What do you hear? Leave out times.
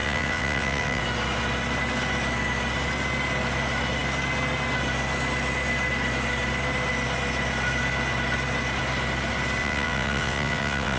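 Homemade tractor's 140 hp Iveco diesel engine running steadily under load while pulling a field cultivator, with a steady high whine on top.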